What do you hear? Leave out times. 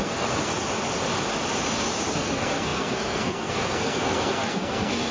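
Stockholm commuter rail Class X10 electric multiple unit running along the line, a steady rolling noise heard from inside the carriage.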